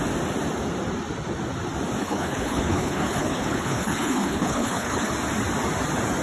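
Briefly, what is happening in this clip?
Ocean surf breaking and washing up a sandy beach in a steady rush, mixed with wind rumbling on the phone's microphone.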